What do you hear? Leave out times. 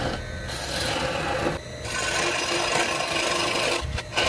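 A gouge cutting into a log spinning on a wood lathe, giving a rough scraping hiss in stretches that start and stop abruptly.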